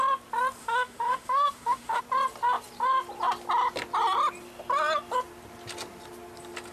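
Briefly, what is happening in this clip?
Domestic laying hens clucking.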